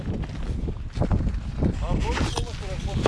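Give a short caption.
Wind buffeting the microphone in a steady low rumble, with repeated crunches, scrapes and clicks of a winter tip-up, its spool and line being handled in snow at an ice hole.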